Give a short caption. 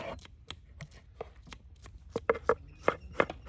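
A kitchen knife slices tomatoes and eggplant on a wooden cutting board, the blade tapping the board with each cut.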